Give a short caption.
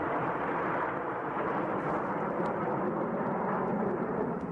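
Steady rushing jet noise from a formation of CT-114 Tutor jets flying overhead, each powered by a single turbojet.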